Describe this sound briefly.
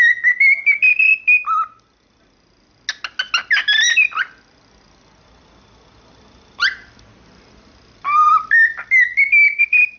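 Cockatiel singing: a series of whistled phrases, the first ones long rising glides.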